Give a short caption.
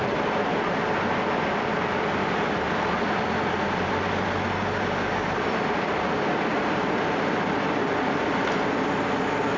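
Diesel engines of a KiHa 40 and KiHa 48 railcar train running steadily at idle.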